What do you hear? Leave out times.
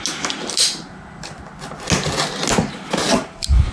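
A cardboard box being handled: scattered light taps, clicks and rustles of cardboard and packing tape.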